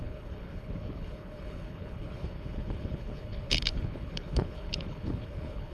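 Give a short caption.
Wind buffeting the microphone of a camera riding along on a moving road bike: a steady low rumble.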